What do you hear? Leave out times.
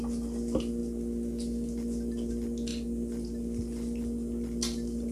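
Steady electrical hum made of several held tones.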